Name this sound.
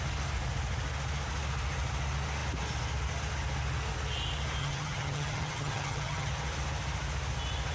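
hum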